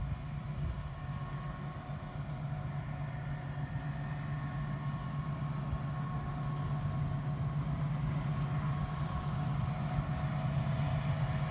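Diesel locomotives of an approaching freight train, a steady low drone that slowly grows louder as the train nears.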